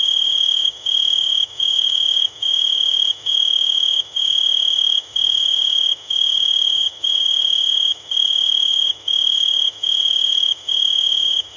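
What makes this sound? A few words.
cricket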